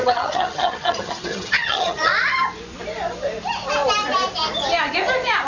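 Indistinct, overlapping chatter of several people, with high children's voices among them.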